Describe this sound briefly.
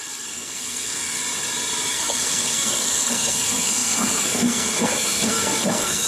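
Steam locomotive BR Standard Class 4MT 4-6-0 No. 75029 passing close at low speed.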